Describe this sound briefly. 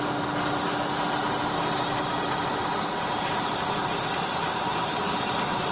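CNC milling machine spindle running under a steady hiss of flood coolant spray.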